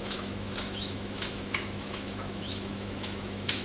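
Herb scissors snipping sage leaves: a string of small, sharp snips, roughly two a second, quiet.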